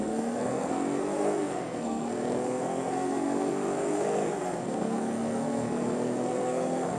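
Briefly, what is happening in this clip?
Mercedes-Benz car engine heard from inside the cabin, accelerating through the gears.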